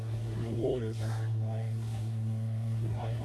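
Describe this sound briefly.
A boat's outboard motor running steadily at speed, a constant low drone, with water splashing irregularly against the hull.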